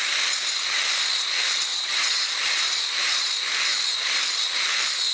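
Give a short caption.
Angle grinder with a turbo diamond blade cutting grooves into a cement-rendered concrete floor.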